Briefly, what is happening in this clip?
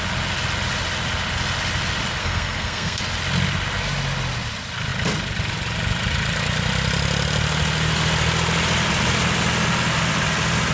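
John Deere 5204 tractor's diesel engine running steadily while it tows a straw baler, its pitch rising and falling slightly.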